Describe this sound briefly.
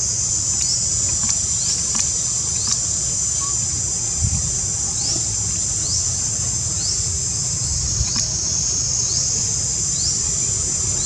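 Steady, high-pitched insect chorus.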